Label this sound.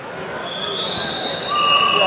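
wrestlers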